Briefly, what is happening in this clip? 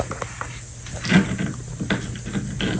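Puppy gnawing a dried chew: irregular small crunches and clicks of teeth on the chew, a few sharper ones, over a steady low hum.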